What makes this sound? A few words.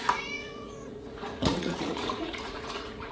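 cat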